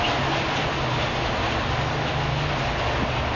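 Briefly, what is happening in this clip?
Steady low rumble of street traffic, with a few faint knocks of a cleaver on the cutting board as a roast duck is cut.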